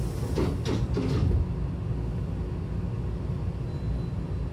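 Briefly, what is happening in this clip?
Hankyu 6000-series train's double sliding doors closing.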